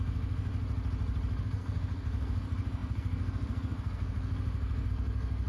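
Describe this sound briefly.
Bajaj Pulsar N160's single-cylinder engine idling steadily.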